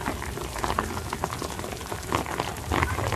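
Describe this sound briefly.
Rain pattering, a dense scatter of small drop ticks.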